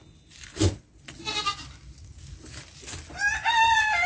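Farm animal calling: a short wavy call about one and a half seconds in, then one long pitched call starting near the end. A single sharp click comes about a second in.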